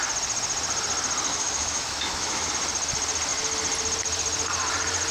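High-pitched insect call: a fast, evenly pulsed trill that runs steadily, with a short break about two seconds in.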